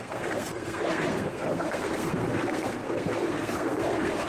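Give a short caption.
Floodwater splashing and sloshing around the person filming as they move through it, with wind buffeting the phone's microphone.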